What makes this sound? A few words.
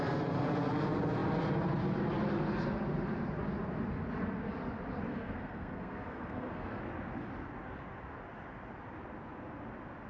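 jet airliner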